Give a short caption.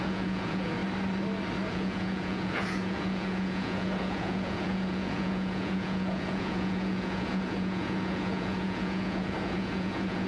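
Kintetsu 1420 series VVVF-inverter electric train running at a steady speed, heard from on board: a continuous rumble with a strong low hum and a fainter higher tone, both held at one pitch.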